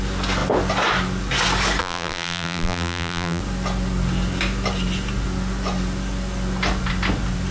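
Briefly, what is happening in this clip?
Scattered light clicks and taps of a steel rule and fingers against a lathe's parting tool and workpiece while the tool is set for the next cut, over a steady low electrical hum.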